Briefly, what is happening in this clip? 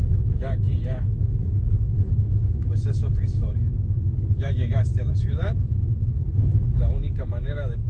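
Steady low rumble of a car driving on a rough road, heard from inside the cabin.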